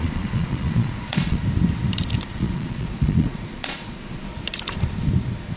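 Umarex Gauntlet PCP air rifle firing: two sharp cracks about two and a half seconds apart. Each is followed a second later by a faint rattle of clicks, over a low rumble.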